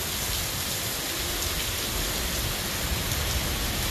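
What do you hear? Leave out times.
Heavy thunderstorm rain pouring down in a steady, even hiss.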